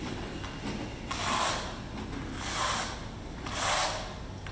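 Notched steel trowel scraping adhesive across the back of an embossed aluminum diamond plate panel, in three long spreading strokes about a second apart.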